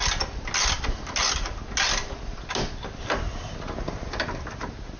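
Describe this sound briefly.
Socket ratchet clicking in short runs as the 10 mm bolts holding a Toyota Corolla hood latch are backed out.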